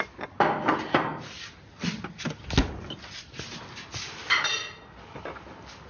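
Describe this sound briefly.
Kitchen handling sounds: a refrigerator door opened and shut, a plate set down on a table, and crockery knocking and clinking.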